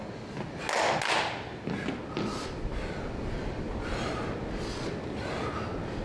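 Two sharp knocks about a third of a second apart, about half a second in, as people get up from exercise mats on a hardwood gym floor; after them only faint rustling.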